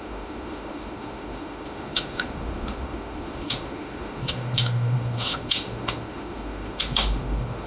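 Mouth sounds of a person eating with their hands: chewing, with sharp wet smacks and pops as she licks and sucks food off her fingers. The smacks come in an irregular scatter from about two seconds in until near the end.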